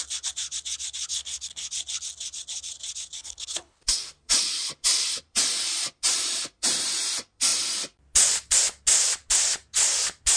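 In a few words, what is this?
spray gun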